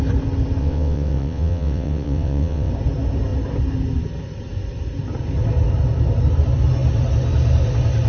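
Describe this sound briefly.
Bambu Lab H2S 3D printer running its filament-load cycle.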